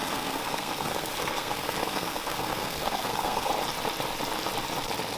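Juices bubbling and sizzling steadily in the bottom of a pot where a whole jerk chicken is slow-cooking on the stove top, a dense, even crackle.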